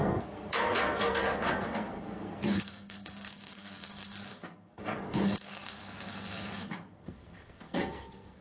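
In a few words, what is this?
welder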